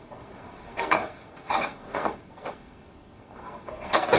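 Pieces of metal stock clanking and clinking as they are picked up and moved about: several separate knocks with a short metallic ring, the loudest pair near the end.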